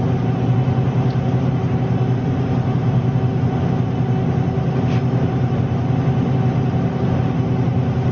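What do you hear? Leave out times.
John Deere 9870 STS combine's diesel engine running steadily.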